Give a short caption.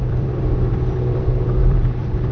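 Vehicle driving on a gravel dirt road: a steady engine drone over tyre rumble, with wind on the roof-mounted camera's microphone. There are a few short knocks along the way.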